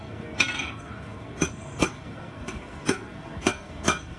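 Blacksmith's hand hammer striking hot iron on an anvil, each blow with a bright metallic ring. One blow comes about half a second in, then steady blows about twice a second.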